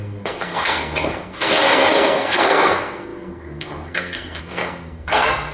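Cordless power tool spinning the lug nuts of a spare wheel onto a rear tire carrier, in several bursts of up to a second with pauses between.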